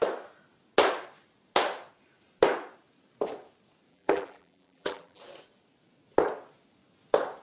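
Footsteps of boots on a hard floor: slow, evenly paced steps about one every second, each a sharp knock with a short echo.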